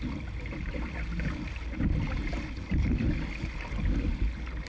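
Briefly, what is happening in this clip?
Wind buffeting the microphone of a deck-mounted camera on a small sailing dinghy, an uneven gusting rumble, over the steady hiss of water rushing and splashing along the hull as the boat sails at speed.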